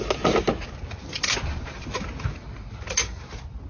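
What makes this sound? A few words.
handling objects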